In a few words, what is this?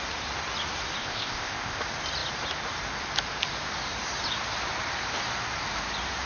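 bird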